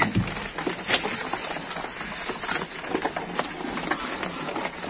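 Several piglets eating scattered dry corn kernels off the floor: an irregular patter of many small crunches and clicks as they chew and nose through the grain.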